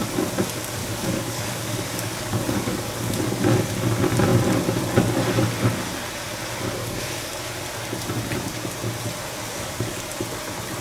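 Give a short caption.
Popcorn burning in a drinking glass: the flames make a steady rushing noise with a few faint ticks. It slowly gets quieter as the fire dies down.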